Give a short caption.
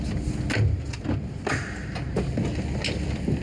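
Steady low rumble of a car's engine heard from inside the cabin, with scattered short clicks and knocks from movement in the car.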